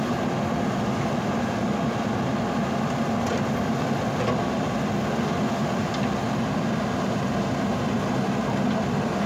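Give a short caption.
JCB backhoe loaders' diesel engines running steadily while the backhoe arm digs soil and rock.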